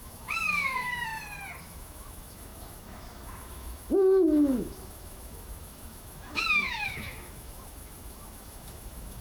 Gruta, Lithuania
little zoo's inhabitants, eagle-pwl